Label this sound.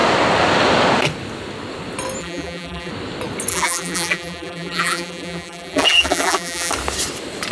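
cookware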